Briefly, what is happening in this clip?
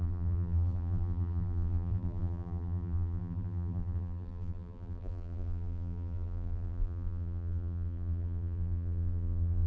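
Steady low rumble of a car driving along a city road, the road and engine noise heard from inside the cabin.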